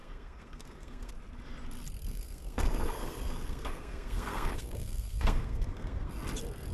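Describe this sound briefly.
Mountain bike being ridden over dirt jumps and pump-track rollers: tyres running on dirt, with a heavy wind rumble on the microphone.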